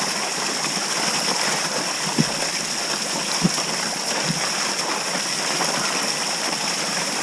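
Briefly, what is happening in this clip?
Mountain bike ridden fast down a wet, muddy woodland trail.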